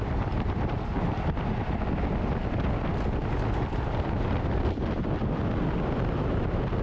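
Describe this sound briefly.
Loud, steady wind buffeting the microphone of an electric motorcycle riding at speed.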